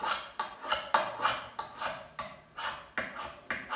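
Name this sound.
burnisher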